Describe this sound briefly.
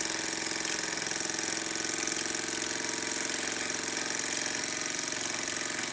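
Small model steam engine with a vertical brass-and-copper boiler running steadily, an even mechanical running note over a steady hiss.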